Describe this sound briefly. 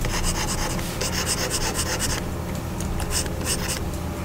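Stylus scratching on a drawing tablet's surface in runs of quick short sketching strokes, with brief pauses, over a low steady hum.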